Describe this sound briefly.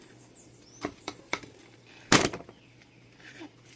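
Scattered knocks and clicks of a long kitchen knife cutting open a jackfruit on a wooden block.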